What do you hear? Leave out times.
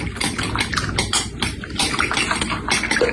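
Fork beating eggs in a ceramic bowl.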